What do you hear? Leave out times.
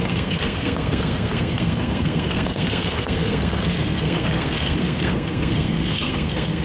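Dogs' paws scuffling and crunching on crusty snow, a steady run of small scattered clicks and scrapes as two dogs move about and play.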